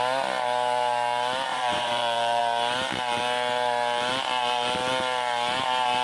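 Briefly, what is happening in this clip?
Large two-stroke chainsaw, a Stihl 070, cutting through a log under load.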